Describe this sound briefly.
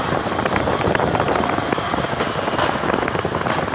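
Zip-line trolley running along a steel cable, with the rider's rush through the air blowing over the microphone.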